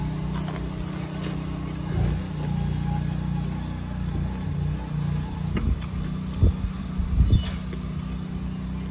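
A steady low motor hum runs throughout, with a few short knocks, the loudest about six and a half and seven and a half seconds in.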